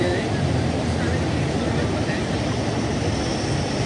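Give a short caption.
River in flood running fast and churning, a steady low-pitched rushing noise of swollen water.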